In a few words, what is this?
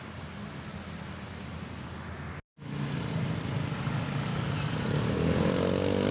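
motorcycle traffic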